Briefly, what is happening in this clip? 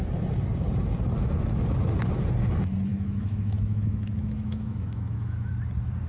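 Road and wind noise inside a car moving at highway speed: a loud low rumble with wind buffeting and a burst of clicks and knocks, settling to steadier road noise.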